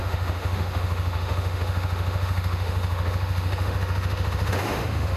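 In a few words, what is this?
ATV engine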